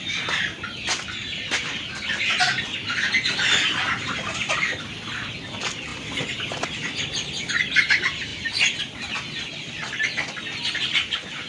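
A crowded flock of young kampung chickens clucking and calling over one another, with scattered sharp clicks and some wing flapping.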